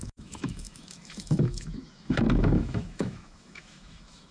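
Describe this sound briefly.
Small clicks and rustles of fishing gear being handled in a plastic kayak.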